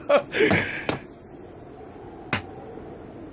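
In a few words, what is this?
male voice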